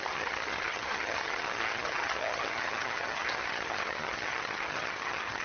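A large audience applauding, a dense and steady mass of clapping.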